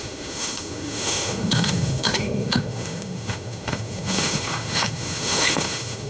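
Digging in stony ground with a hand tool while recovering a metal-detector target: five sharp knocks and scrapes at uneven intervals, the loudest about a third of the way in, over a steady outdoor hiss.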